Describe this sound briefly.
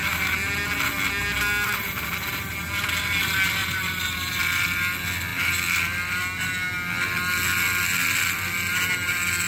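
Handheld rotary tool running with a cutting bit, routing a lip around a cavity in a cedar slab. A steady high whine whose pitch wavers up and down at times as the bit cuts into the wood.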